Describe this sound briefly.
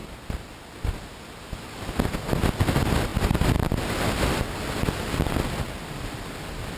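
Car driving noise heard from a camera on the dashboard.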